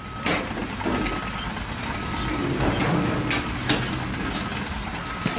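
Truck's reversing alarm beeping about once a second over the low running of its engine, with a few sharp knocks.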